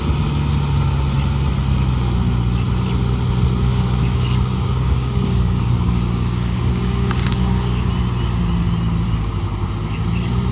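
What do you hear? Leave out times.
Kubota tractor's diesel engine running steadily under load as it tills a flooded, muddy field.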